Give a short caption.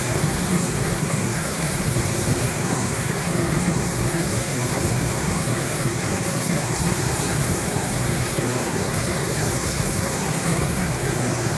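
Paint spray gun hissing steadily as it lays on the colour coat of automotive paint, over a steady low hum.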